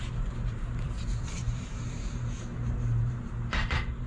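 Two quick knocks close together near the end, a knock for good luck before scratching the next lottery ticket, over a faint steady hum.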